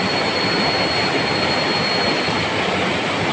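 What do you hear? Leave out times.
Steady roar of a waterfall's falling and rushing water.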